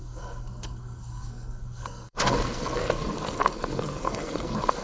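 Soup bubbling in a stainless steel pot while being stirred with a wooden spoon, coming back to a boil as the cornstarch thickens it. About halfway through the sound drops out for an instant and returns louder, with many small pops and spoon scrapes.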